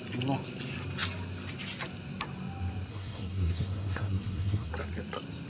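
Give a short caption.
Crickets chirring steadily in a continuous high trill, with a few faint clicks and knocks mixed in.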